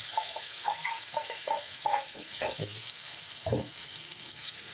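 Ragi dosa batter sizzling on a hot dosa griddle as a steel spoon spreads it, with short scrapes of the spoon against the pan and one louder knock near the middle.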